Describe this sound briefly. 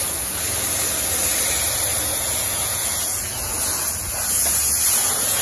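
Water spraying onto a car's bodywork, a steady hiss.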